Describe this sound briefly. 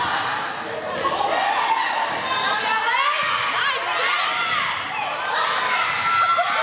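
Volleyball rally in a large gym: sharp hits of the ball mixed with players' high-pitched shouts and calls, echoing in the hall.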